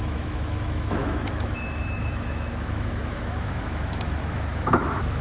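Mazda CX-30's power tailgate closing on its electric motor: a steady hum with a few short clicks in the second half.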